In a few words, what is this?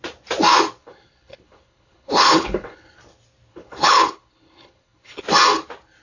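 breathing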